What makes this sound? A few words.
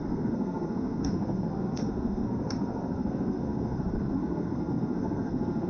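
lighter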